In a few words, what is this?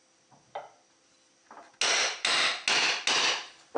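hammering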